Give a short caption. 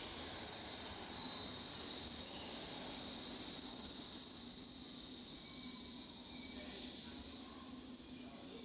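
London Underground S stock train running into the platform and slowing to a stop over a steady rumble.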